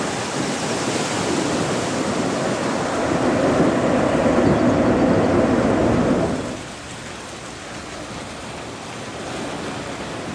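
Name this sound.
jet engine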